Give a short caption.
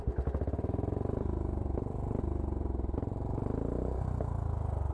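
Royal Enfield single-cylinder motorcycle with an aftermarket silencer running just after starting.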